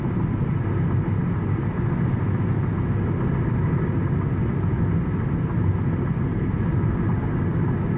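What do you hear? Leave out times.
Steady road and engine noise heard from inside a car cruising at highway speed, an even low rumble of tyres and engine.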